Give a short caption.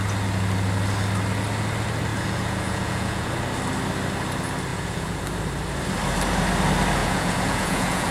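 Truck engine running steadily at low revs, a low even hum.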